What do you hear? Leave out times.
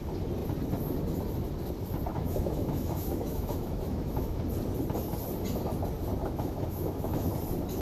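MTR East Rail Line electric multiple-unit trains running past on the tracks, two side by side.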